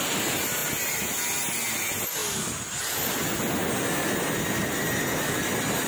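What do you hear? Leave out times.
A 125 mm angle grinder cutting into the steel of a railroad track rail: a steady high whine with the hiss of the disc biting the metal.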